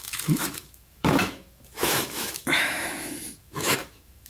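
Frying pans and their cardboard packaging being handled and set down: a few dull knocks and rustles, with a longer scraping slide around the middle.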